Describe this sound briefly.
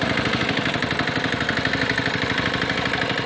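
Small engine of a Quick Capung Metal two-wheel hand tractor running steadily with a rapid, even firing pulse while it pulls a harrow through paddy mud.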